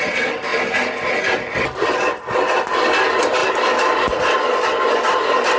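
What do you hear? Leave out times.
Dry maize kernels stirred and scraped in a long-handled metal roasting pan over a wood fire.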